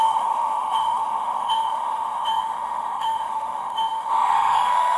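HO-scale Alco RS3 model diesel locomotive running on a DCC layout: a steady drone with a short high ding repeating about every three-quarters of a second. About four seconds in, a louder, fuller pitched tone joins.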